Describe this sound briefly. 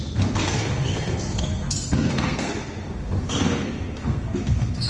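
Squash rally.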